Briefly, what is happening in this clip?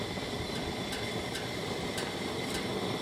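Hot air balloon's propane burner firing, a steady rushing noise.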